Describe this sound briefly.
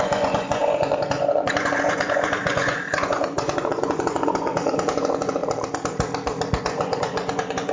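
Makita E2835 two-stroke chainsaw engine running with no bar or chain fitted, on a test run after cleaning.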